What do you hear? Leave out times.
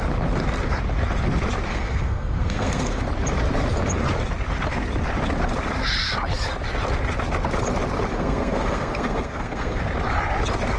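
Downhill mountain bike running fast over a rough dirt forest trail, heard through an action camera: rumbling wind on the microphone mixed with the bike rattling and its tyres knocking over roots and stones.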